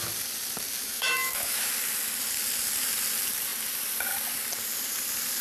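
Steady sizzle from a frying pan of pasta, prawns and cherry tomatoes heating in olive oil, with the food being stirred and spooned out. A ringing clink is heard about half a second in, and a fainter one later.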